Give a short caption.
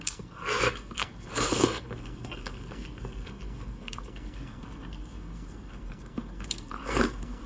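A person eating close to the microphone: biting and chewing soft seafood in sauce.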